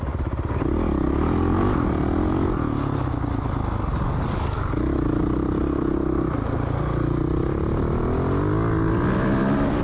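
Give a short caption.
Off-road dirt bike engine being ridden hard, revving up and falling back again and again through gear changes and throttle, with occasional knocks.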